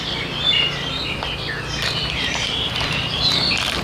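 Small birds chirping in the background, many short scattered chirps, with a few faint clicks.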